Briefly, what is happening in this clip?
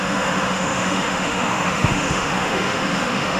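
Steady machine-like hum with a faint held whine, and a few soft knocks.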